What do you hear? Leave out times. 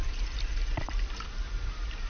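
Wind rumbling on the microphone over water slapping against the boat.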